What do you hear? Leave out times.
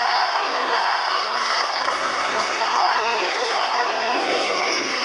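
A crowd of spectators shouting and cheering, many overlapping voices calling out at once with no pause.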